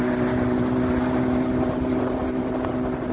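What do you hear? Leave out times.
Honda CBR600RR inline-four engine under way at steady cruising revs.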